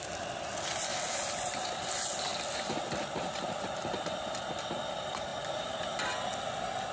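Steel ladle and spatula scraping and knocking against a wok of freshwater clams cooking in liquid over a portable gas burner. A steady hiss of burner and simmering runs underneath, and there are a few sharp metal clinks in the second half.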